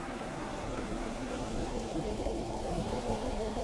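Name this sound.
ocean waves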